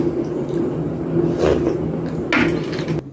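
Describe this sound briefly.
Fingers wiping and scraping the last of the khichuri from a terracotta clay plate.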